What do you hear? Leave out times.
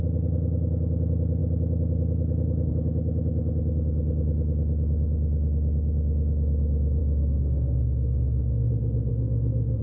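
2011 Ford Mustang GT's 5.0-litre Coyote V8 idling steadily through its stock exhaust with the mufflers deleted: a loud, deep, even burble.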